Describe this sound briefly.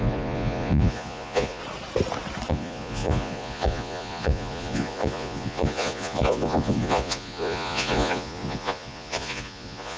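A small iron pick digging white clay out of a rock seam.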